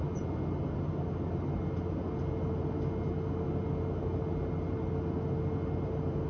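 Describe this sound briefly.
Cabin noise of a Boeing 717-200 in flight, heard from a seat beside its rear-mounted Rolls-Royce BR715 turbofan: a loud, steady engine drone with a deep rumble and a constant hum.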